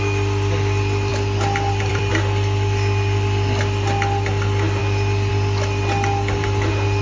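Vibratory bowl feeder of a nylon cable-tie binding machine running with a steady low hum, with scattered light clicks from the ties and mechanism.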